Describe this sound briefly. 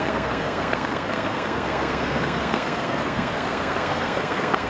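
Fast-flowing brown floodwater rushing in a steady, even wash of noise.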